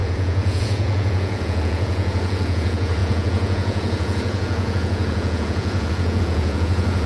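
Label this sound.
train engine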